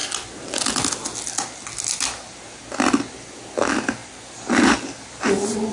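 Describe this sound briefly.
Close-up eating sounds of a person eating bread.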